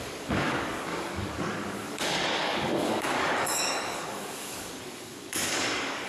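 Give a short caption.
Throwing knives striking wooden targets, six sharp thuds at uneven intervals, some with a short metallic ring, each echoing in a large hall.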